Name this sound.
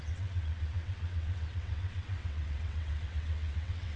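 diesel locomotive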